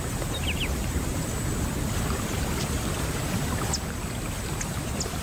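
Steady rushing outdoor ambience with a low rumble, with a few faint short high chirps about half a second in.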